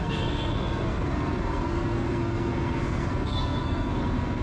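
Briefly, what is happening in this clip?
Steady city street traffic noise, with the running engines of nearby motor vehicles and a constant hum.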